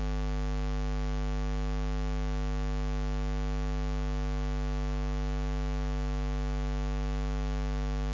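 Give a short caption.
Steady electrical mains hum with a stack of overtones over a faint hiss, unchanging throughout.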